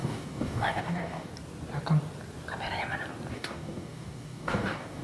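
Low whispering and hushed voices, a few short breathy phrases in a small room.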